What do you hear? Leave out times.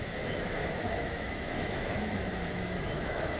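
Steady machinery din in the steam engine room of a WWII Liberty ship, its steam machinery running, with a constant high hum over the noise.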